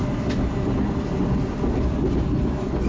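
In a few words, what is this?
train horn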